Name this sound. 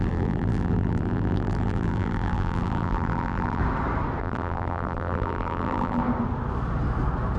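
fishing reel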